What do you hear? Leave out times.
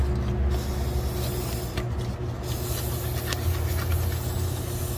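Krown aerosol can spraying its oily rust inhibitor in long hissing bursts.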